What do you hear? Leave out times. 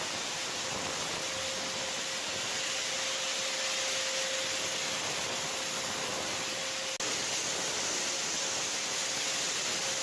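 Handheld electric disinfection fogger running steadily: a constant hiss of spray over a steady motor whine.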